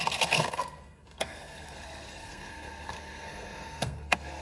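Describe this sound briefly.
Drink fountain dispensing into a paper cup.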